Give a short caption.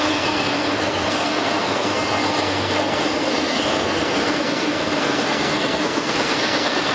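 BNSF double-stack intermodal well cars rolling past: a loud, steady rumble and rattle of steel wheels on rail, with a constant droning tone running through it.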